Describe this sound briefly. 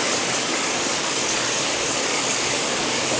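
Heavy rain pouring down steadily on trees and the ground, a dense, even hiss.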